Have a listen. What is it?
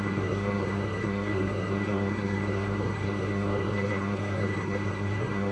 Sound effects > Objects / House appliances
DOORAppl BEEPAppl MACHAppl Microwave Oven
Operating a domestic microwave oven. Open and clos the door, set the timer, start it, wait till the timer ended the open the door once more. Recorded with a Zoom H6e and processed in Reaper.
cooking, kitchen, timer, opening, door